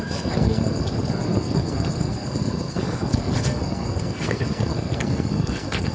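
Steady high-pitched insect chirping, with a fast pulsing trill above it, over a low background rumble and a few faint clicks.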